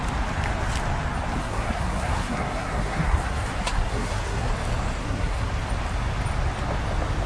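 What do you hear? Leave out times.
Steady road-traffic noise from a busy street, an even wash of sound over a strong low rumble.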